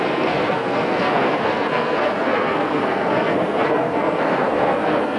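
Steady, loud grinding and rushing of first-year sea ice breaking and scraping along a container ship's steel hull as the ship pushes through it.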